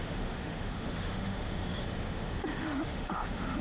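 Steady city street traffic rumble. In the last second and a half, a man laughs in short bursts, stifled behind his hand.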